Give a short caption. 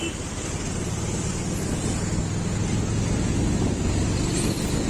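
Road traffic heard from a motorcycle moving slowly among cars and a fuel tanker truck.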